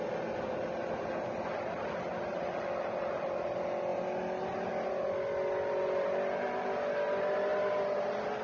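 Aprilia RSV4 sport bike's V4 engine running under way at steady speed. Its note rises slowly in pitch about halfway through, then eases a little near the end.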